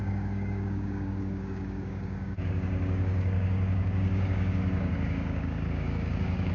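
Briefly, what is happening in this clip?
Hustler Hyperdrive zero-turn mower's V-twin engine running at speed as its deck cuts through tall grass and brush, a steady hum whose pitch wavers slightly under load.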